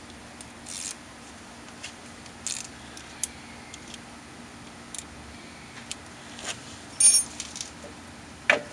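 Small metal brake parts and hand tools being handled: scattered light clicks and scrapes, one brief metallic ring a little past the middle and a quick run of clicks near the end, over a steady low hum.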